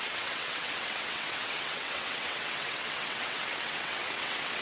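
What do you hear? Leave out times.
Steady rushing airflow hiss on a wing-mounted camera's microphone at flight speed, even throughout with no distinct engine note standing out.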